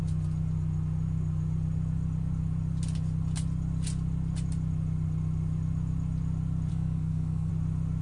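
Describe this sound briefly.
Car engine idling steadily with an even, low hum, heard from inside the car.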